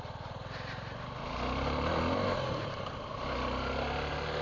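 2022 Suzuki V-Strom 250 SX's single-cylinder engine accelerating while being ridden, revs climbing to a peak about two seconds in, easing off briefly, then pulling on steadily.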